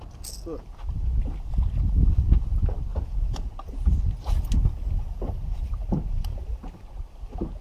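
Wind buffeting the microphone in uneven gusts, a low rumble that swells and fades, with a few short words and small clicks over it.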